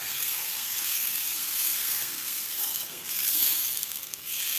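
Dosa batter sizzling on a hot griddle as it is poured and spread outward in circles with a ladle. The hiss swells and fades with the spreading strokes.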